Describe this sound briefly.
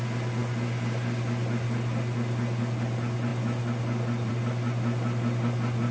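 KitchenAid Superba direct-drive top-load washer starting its spin: the motor switches on suddenly and runs with a steady low hum as the fully loaded basket spins up.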